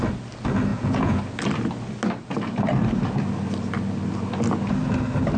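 Handling noise of a gloved hand fitting air filters into the vents of a continuous ink supply system's plastic ink reservoirs: rustling and scattered plastic clicks, with one sharp click a little over two seconds in.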